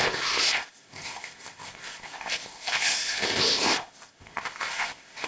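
Thin magazine pages turned by hand: two rustling page turns, one at the start and one about three seconds in, with light paper handling between.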